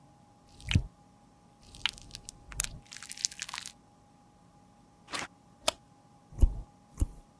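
Plastic lipstick case parts handled and pressed together by gloved hands: a few sharp clicks and knocks, one a deeper thump near the middle, with a short stretch of scratchy rubbing and crackling in the first half.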